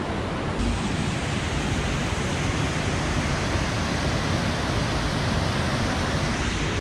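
Steady rush of water pouring over a waterfall. It gets a little louder and brighter about half a second in, then cuts off abruptly near the end.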